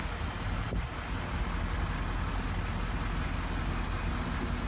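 Engine idling with a steady low rumble. A single sharp knock comes about a second in.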